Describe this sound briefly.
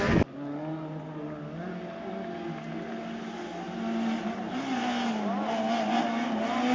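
Citroën AX hill-climb race car driven hard up a mountain road, its engine note loud and repeatedly rising and falling as it climbs and drops through the revs.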